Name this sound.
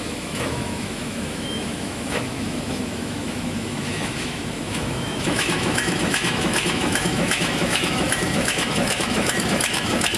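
insertion machine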